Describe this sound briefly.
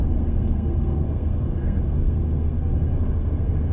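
Steady low rumble of a car's engine and tyres, heard from inside the cabin while driving.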